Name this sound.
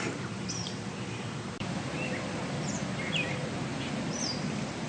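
birds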